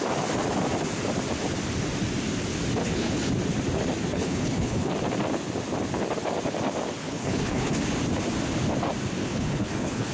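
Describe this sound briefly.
Ocean surf breaking and washing up the beach, with wind buffeting the microphone, as a steady rushing noise that swells with each wave.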